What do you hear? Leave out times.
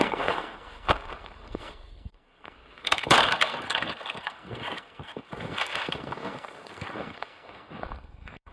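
Small dry dead twigs being snapped off the lower branches of an eastern white pine by hand.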